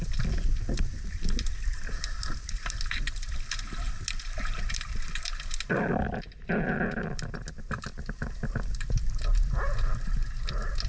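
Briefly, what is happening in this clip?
Underwater sound picked up by a diver's camera: water rushing and gurgling, with scattered sharp clicks.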